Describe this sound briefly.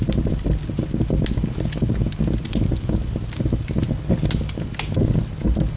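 Wood logs burning in a fireplace: frequent, irregular crackles and pops over a steady low rumble of flames.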